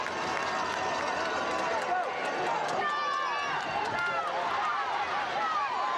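Crowd of football spectators in the stands shouting and calling out, many voices overlapping.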